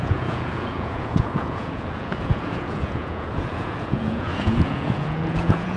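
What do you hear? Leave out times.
Steady outdoor urban background noise by a car park, broken by irregular dull thumps.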